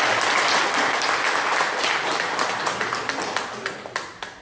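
Crowd applauding, dense clapping that thins out and fades away near the end.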